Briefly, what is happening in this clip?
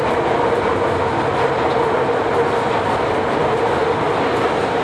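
Running noise of a Toei Shinjuku Line 10-000 series subway car heard from inside the car.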